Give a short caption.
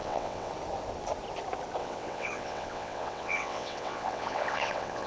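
Wild birds chirping and calling over a steady outdoor hiss.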